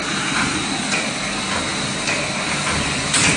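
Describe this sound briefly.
Roll welded wire mesh machine (DP-DNW-3) running in production: a steady motor hum under a stream of repeated clacking strokes as the welding head presses and welds each cross wire onto the line wires.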